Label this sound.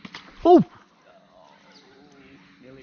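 man's voice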